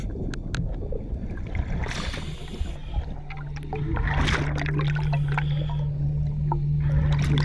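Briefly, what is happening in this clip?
Underwater sound through a GoPro's housing.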